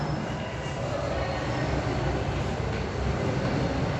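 Steady low rumble and hum of background noise, without clear breaks or strokes.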